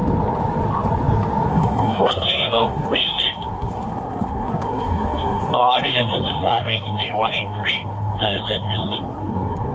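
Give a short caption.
Police patrol car driving, its engine and road noise heard from inside the cabin as a steady rumble, with muffled, indistinct speech coming and going over it.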